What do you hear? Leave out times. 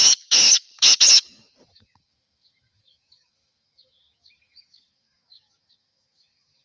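Male black francolin calling.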